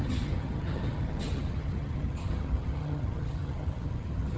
Weilburg, Kreiskrankenhaus / hospital - entrance hall ambience
Weilburg hospital entrance area ambience
(Sony PCM D50, OKMII)
Weilburg, Germany